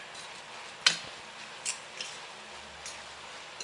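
A utensil stirring noodles in a ceramic bowl, knocking against the bowl with several sharp clinks, the loudest about a second in.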